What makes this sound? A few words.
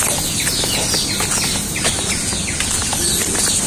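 bird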